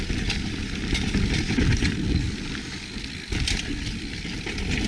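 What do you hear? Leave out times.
Kona Process 153 full-suspension mountain bike descending a dirt trail. The tyres rush over dirt and roots while the chain and frame give a constant rattle of small clicks and knocks.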